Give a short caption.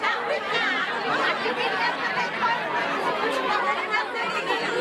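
A large crowd talking at once, a dense babble of many voices.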